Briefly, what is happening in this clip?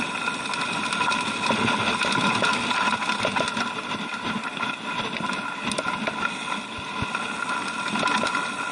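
Mountain bike rolling over a rough, stony dirt singletrack: tyres crunching on loose rock.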